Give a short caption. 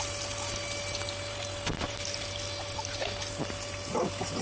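Water dripping and splashing on a concrete floor while a lathered dog is scrubbed, over a steady low hum, with a few sharp knocks now and then.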